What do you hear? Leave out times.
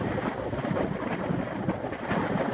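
Steady wind rush buffeting the microphone of a camera on a road bike riding at about 21 to 27 mph, mixed with the rumble of tyres on the road.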